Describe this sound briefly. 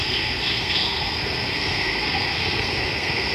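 Evening chorus of crickets and other insects: a steady, unbroken high trill.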